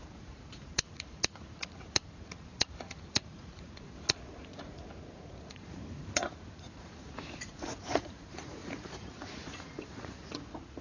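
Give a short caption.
An oil lantern being lit.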